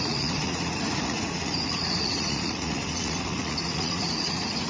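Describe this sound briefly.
Cotton opening (fluffing) machine driven by a tractor, running steadily: its spinning drums and the tractor's diesel engine make a loud, even mechanical din as fluffed cotton pours out.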